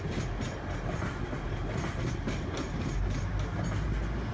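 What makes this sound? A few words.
train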